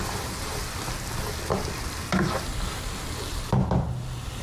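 Onions sizzling steadily in hot oil and butter in a frying pan, with a few knocks and scrapes of a utensil stirring them against the pan, the loudest about three-quarters of the way in.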